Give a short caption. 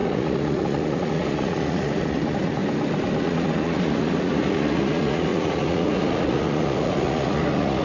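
Two-stroke scooter engines running under way in a convoy, the nearest engine droning steadily with its pitch slowly rising and falling as the throttle changes, over a constant rush of wind and road noise.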